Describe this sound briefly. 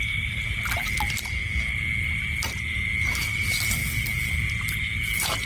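Steady, high-pitched chorus of night insects such as crickets, with a low rumble underneath and a few sharp clicks scattered through it.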